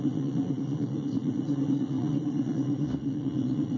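An engine running steadily at idle, a constant low drone that does not change.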